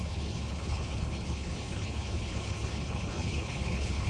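Cessna 172S Skyhawk SP's four-cylinder Lycoming IO-360 engine and propeller droning steadily, heard inside the cabin, with rushing airflow over the airframe on the landing approach.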